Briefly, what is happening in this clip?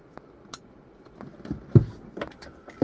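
Scattered, irregular key clicks of typing on a laptop keyboard inside a car.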